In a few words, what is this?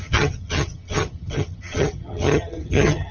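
paintbrush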